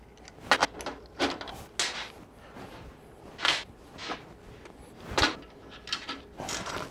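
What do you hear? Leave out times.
Metal parts being handled on a steel welding table: an irregular string of short knocks, clinks and scrapes as a threaded clamp bolt and a steel flat bar are set down and moved about.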